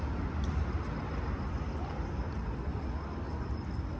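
Steady city street ambience: an even wash of traffic noise over a low rumble.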